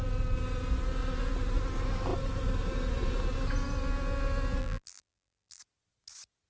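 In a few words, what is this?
bat, frog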